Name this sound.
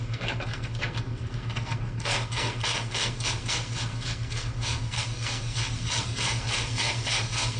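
cutting torch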